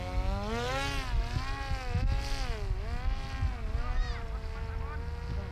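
Electric motor and propeller of a Flite Test Arrow RC flying wing in flight after a hand launch, a buzzing whine whose pitch rises and falls repeatedly, then holds steady near the end. Wind rumbles on the microphone underneath, with a gusty thump a little past one and a half seconds in.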